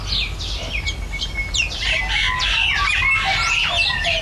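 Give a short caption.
Many wild birds chirping and singing at once: a dense chorus of short, high calls and trills that goes on throughout, over a faint low rumble.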